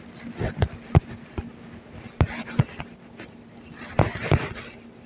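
Finger or stylus tapping and stroking on a phone's touchscreen while drawing, picked up by the phone's own microphone: a handful of sharp, irregular taps over a faint steady hum.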